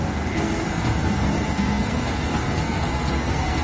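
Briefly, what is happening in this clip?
Case IH combine harvester running at working speed as it moves off to resume harvesting soybeans: a steady, quite loud engine and machinery drone with a faint high whine.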